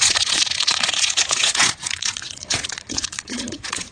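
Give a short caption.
A Match Attax trading-card pack being torn out of a cardboard multipack backing and its foil wrapper ripped open.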